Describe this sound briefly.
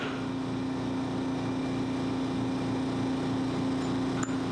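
A steady machine hum.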